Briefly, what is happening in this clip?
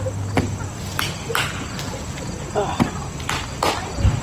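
Sharp slaps of a small ball hitting hands as it is tossed back and forth and caught.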